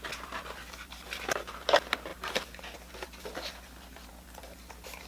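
A small cardboard shipping box being folded and creased by hand: irregular crinkles, scrapes and light taps, loudest about two seconds in.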